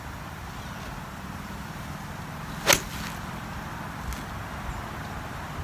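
A golf iron striking a ball off a hitting mat: one sharp, crisp click about two and a half seconds in, over faint outdoor background.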